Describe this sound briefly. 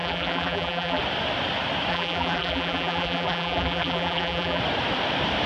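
Ocean surf: a steady, unbroken wash of small waves breaking and running up a sandy beach.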